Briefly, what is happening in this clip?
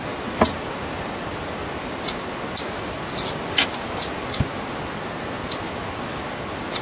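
About a dozen short, irregular clicks from fingertip taps on a Nexus 4's touchscreen while paging through setup screens.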